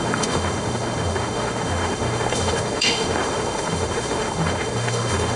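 Chicken corn soup bubbling steadily at a boil in a pot, with a single sharp click about two and a half seconds in.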